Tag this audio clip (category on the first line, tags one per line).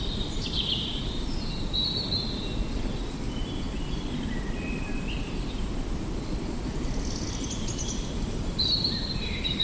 Soundscapes > Nature
modified-soundscape
raspberry-pi